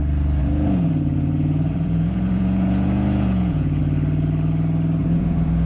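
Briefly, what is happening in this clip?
Ram 1500's 5.7L HEMI V8 with the exhaust cutout open, accelerating hard and backing off. Early on the revs fall, rise and hold.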